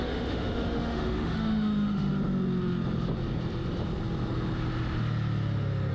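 Honda Rebel motorcycle engine running as the bike slows, its pitch falling gradually and settling lower and steadier near the end, with wind noise on the microphone.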